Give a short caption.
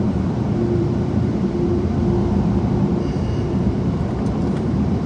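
Ryko SoftGloss Maxx car wash machinery running, heard from inside the car's cabin: a steady rumble with a humming tone that grows gradually louder as the car nears the spinning cloth brushes.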